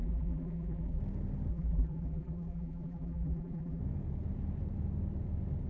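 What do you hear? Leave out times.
Inside a moving MAZ-103T trolleybus: a steady low hum and rumble of the running trolleybus.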